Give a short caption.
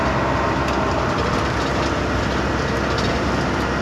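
Heavy truck's engine and road noise heard from inside the cab while driving on the highway: a steady drone that does not change.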